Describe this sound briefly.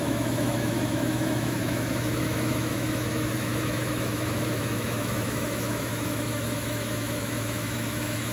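Turbo-intercooled diesel engine of a UD Trucks dump truck running steadily at low revs, growing louder as the truck draws near.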